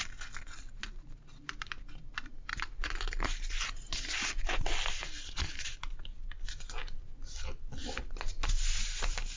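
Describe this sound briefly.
A sheet of paper rustling and crinkling as it is folded by hand and its creases pressed flat, in irregular swishes and scrapes with small clicks.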